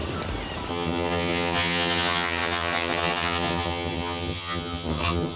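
Small sea waves breaking and washing up a sandy shore, one surge swelling up about one and a half seconds in and fading after four, with wind rumbling on the microphone.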